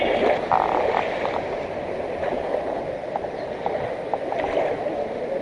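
The flooded Kaveri River rushing past and lapping against the bank, a steady wash of moving water.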